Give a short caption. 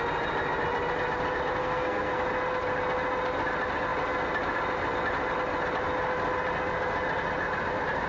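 Kolomna 5D49 V16 turbocharged diesel engine of a DR class 232 'Ludmilla' locomotive, running hard at high revs, heard close up in the engine room.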